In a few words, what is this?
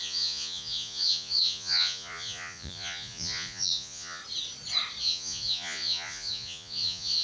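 bird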